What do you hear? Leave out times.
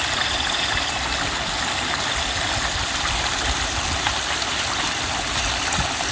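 Muddy creek swollen with runoff from a downpour, gurgling as it runs over rocks.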